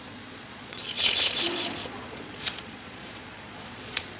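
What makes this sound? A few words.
rattle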